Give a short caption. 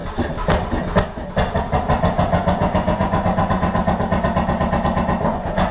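Antique Ellis vertical two-cycle stationary engine running just after being started by hand, firing in a rapid, even beat with a few louder sharp cracks mixed in.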